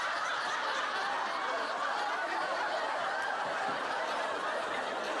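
Studio audience laughing, one long continuous wave of laughter that eases off slightly.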